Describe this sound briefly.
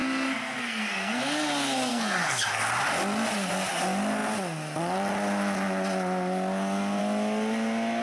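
Race car engines at full throttle up a hill-climb course, revving hard. The pitch climbs and drops back sharply at each gear change.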